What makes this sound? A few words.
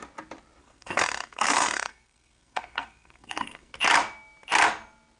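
cordless power tool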